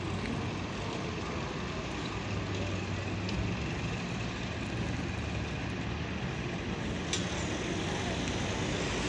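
Bus station ambience: buses running with a steady low engine hum, and a hiss that swells near the end.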